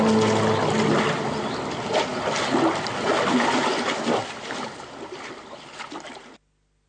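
Small waves lapping and splashing irregularly against a stone lakeside embankment, gradually fading out and stopping about six and a half seconds in.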